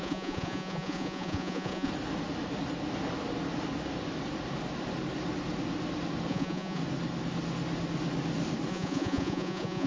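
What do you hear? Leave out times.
Diesel limited express train running at speed: a steady engine drone over the rumble of wheels on rail, with a few sharp clicks along the way.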